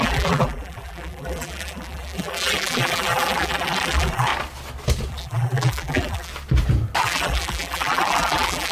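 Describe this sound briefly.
Hands working at a workbench: two longer stretches of rustling and crinkling, with several sharp knocks of things being picked up and set down.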